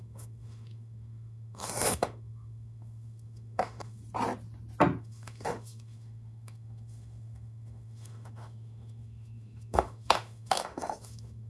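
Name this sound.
scraping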